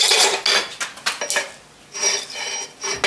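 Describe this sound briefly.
Steel clinking on steel plate and hammer taps ringing on an anvil, with several noisy scraping strokes on metal.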